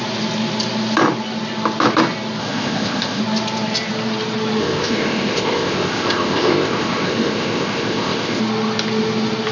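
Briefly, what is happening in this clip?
Chopped bacon sizzling and spattering in a frying pan while it is stirred with a wooden spatula.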